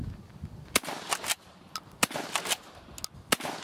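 12-gauge Remington 887 pump-action shotgun firing flechette rounds: three sharp shots about a second and a quarter apart. Smaller clicks between the shots fit the pump being worked to chamber the next shell.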